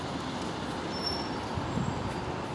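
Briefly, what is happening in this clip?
Steady street traffic noise that slowly fades.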